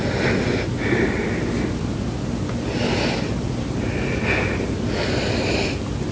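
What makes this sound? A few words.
breathing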